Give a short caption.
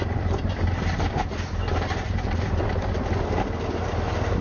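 Side-by-side UTV engine running under way on a rough dirt trail, its drone mixed with constant rattling and knocking from the bumpy ride.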